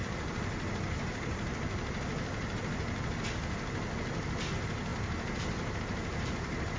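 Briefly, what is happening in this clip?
Rice combine harvester's engine running steadily, heard from on top of its grain tank, with a few faint ticks.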